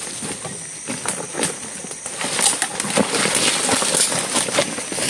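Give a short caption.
Footsteps crunching and rustling through dry leaf litter and undergrowth on a forest trail, with irregular sharp crackles of twigs and leaves underfoot. A faint steady high-pitched tone runs underneath.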